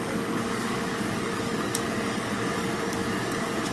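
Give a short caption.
Steady mechanical whir with a constant hum, like a fan running in a kitchen. A couple of light clicks come through as chopsticks work noodles in a saucepan of hot water.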